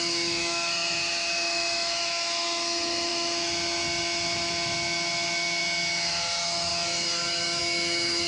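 Pneumatic unloading of a dry bulk trailer: the truck's PTO-driven blower running with a steady whine while air rushes through the open product and aerator valves, blowing the last product from the tank down the line.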